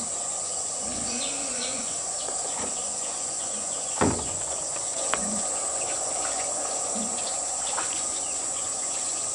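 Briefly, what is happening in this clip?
Steady high-pitched chorus of insects.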